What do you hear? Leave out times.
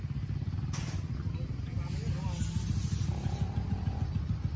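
Suzuki Satria F150 (Raider 150) single-cylinder four-stroke engine running on an Aracer RC Mini 5 aftermarket ECU.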